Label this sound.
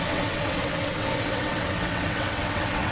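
car engine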